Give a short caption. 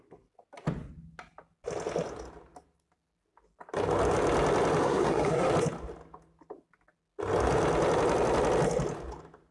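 Sewing machine stitching: a few short spurts.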